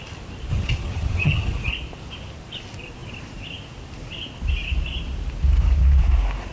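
Hands patting and smoothing wet mud onto a clay oven: dull low thumps about a second in and a longer run of them near the end. A small bird chirps repeatedly throughout, short high calls about twice a second.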